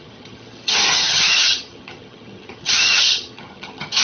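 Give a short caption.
Cordless impact driver backing out the cam adjuster's already-loosened T30 Torx screws, three short whirring bursts, each with a whine that rises and falls.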